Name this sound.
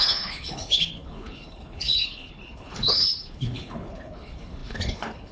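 canary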